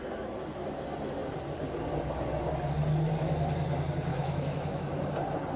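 Hi-rail inspection truck, a pickup running on rail guide wheels, passing close by on the track and moving off. Its engine and wheels make a steady low hum that builds and is loudest about halfway through.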